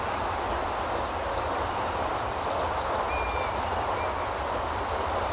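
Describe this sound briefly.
Steady outdoor background rush with a low hum beneath, and a few faint, short, high chirps scattered through it.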